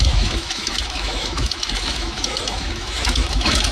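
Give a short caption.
Cervelo Aspero gravel bike on 650b wheels and 47c tyres rolling fast down a dirt singletrack: tyre and wind rumble on the microphone, with frequent irregular clicks and rattles of the bike jolting over roots and rocks.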